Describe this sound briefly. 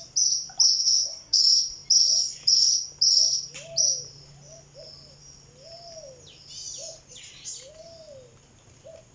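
Birds calling.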